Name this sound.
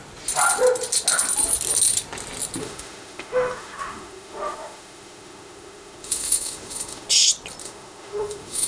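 dog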